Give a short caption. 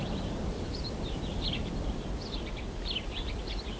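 Outdoor nature ambience.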